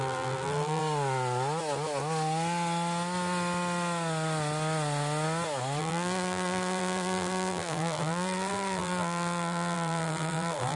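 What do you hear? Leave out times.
Stihl 044 two-stroke chainsaw cutting into a standing white teak (jati putih) trunk, the engine note wavering under load.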